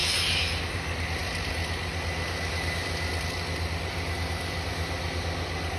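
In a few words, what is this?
engine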